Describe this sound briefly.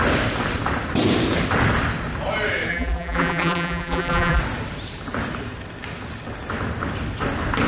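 Scattered thuds of kickboxing strikes, gloves and shins landing, with footwork on the ring canvas, several sharp impacts spaced irregularly. Shouting voices are heard between them.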